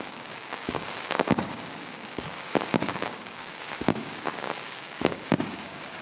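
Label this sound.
fireworks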